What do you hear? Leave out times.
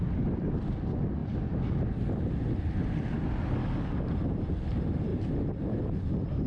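Steady wind rush buffeting the microphone of a camera carried on a moving bicycle.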